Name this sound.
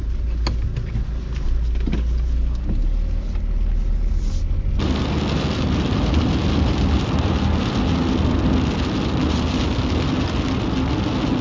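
rain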